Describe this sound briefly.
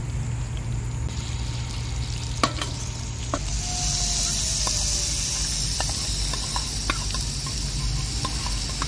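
Hot oil sizzling in a pot, with scattered clicks of a metal skimmer against the pan as fried chicken pieces are lifted out.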